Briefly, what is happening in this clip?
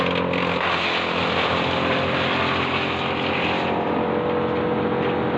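Wood chipper running with its feed rollers turning and no wood being fed: a loud, steady machine drone.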